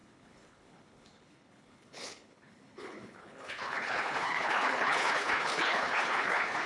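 Audience applauding, starting about three and a half seconds in and cutting off abruptly near the end, after two brief clicks.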